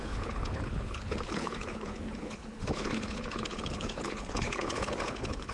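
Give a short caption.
Mountain bike ridden down a rough dirt and grass trail: wind on the microphone gives a deep, steady noise, and the bike clatters and knocks over the bumps throughout.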